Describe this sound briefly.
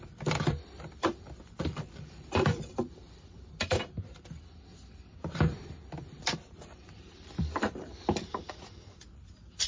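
Hands working a PVC pipe union and a pair of pliers on a sump pump discharge pipe.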